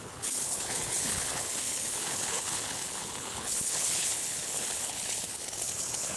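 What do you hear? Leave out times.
Long loud hisses of steam as snow is packed onto the burning tin-can rocket stove, putting the fire out.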